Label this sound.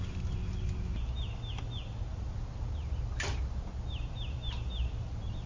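wind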